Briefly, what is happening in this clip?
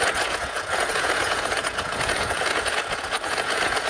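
Traxxas X-Maxx RC truck's drivetrain spinning with the wheels off the ground, its damaged differential crown and pinion gears grinding in a rapid clatter of clicks. The clatter swells and eases several times; it is the sign of chipped or stripped diff gear teeth.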